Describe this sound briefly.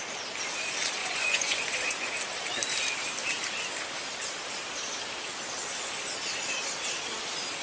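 Outdoor ambience.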